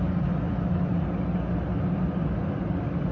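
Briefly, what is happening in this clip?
A JR 415-series electric train standing with its onboard electrical equipment running: a steady low hum with fainter steady higher tones over a constant noise.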